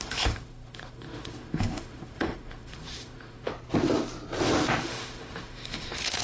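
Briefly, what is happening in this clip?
Foil wrappers of Bowman baseball card packs crinkling as gloved hands pull the packs out of an opened hobby box and handle them, with some tearing. The crinkling comes in irregular bursts with short pauses.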